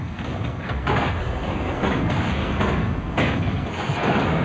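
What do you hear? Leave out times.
Battle-scene cannon fire and explosions: several sharp blasts over a continuous dense rumble of battle noise.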